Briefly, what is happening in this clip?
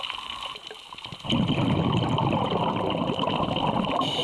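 Scuba diver breathing through a regulator, heard underwater: a short hissing inhale.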